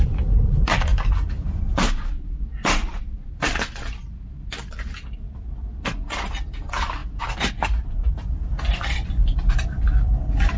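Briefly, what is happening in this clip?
A DJI FPV drone's plastic body and arms cracking and snapping as they are broken apart by hand, in many sharp clicks with handling and scraping between and a few louder snaps. A low rumble runs underneath.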